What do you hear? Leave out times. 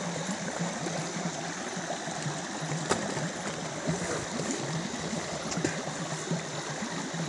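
Steady sound of running river water, with scattered small clicks and taps from hands picking fish out of a wet net.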